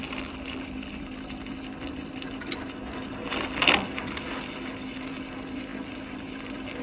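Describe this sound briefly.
Edison phonograph mechanism being handled and set going.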